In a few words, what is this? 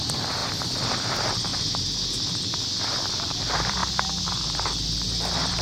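footsteps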